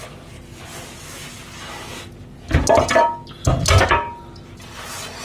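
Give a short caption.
Metal cookware being washed in a stainless-steel sink: soft scrubbing.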